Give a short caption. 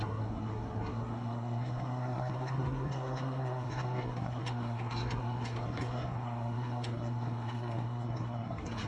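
M37 military truck's flathead inline-six engine running as the wrecker drives slowly over rough ground.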